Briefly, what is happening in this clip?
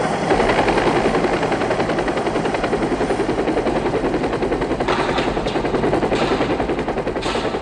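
Combat sound: a helicopter's rotor and engine running steadily under rapid machine-gun and rifle fire.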